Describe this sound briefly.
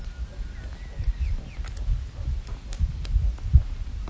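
Fingers picking the shell off a grilled egg: scattered small dry clicks and crackles over an uneven low rumble.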